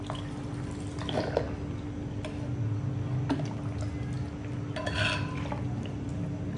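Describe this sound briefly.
Fish sauce poured from a bottle, trickling and dripping, with a few light clicks and clinks of the bottle and kitchen utensils.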